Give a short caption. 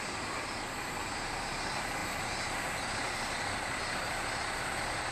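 A diesel railcar's engine running steadily at a small station. The sound shifts abruptly several times where the shots change.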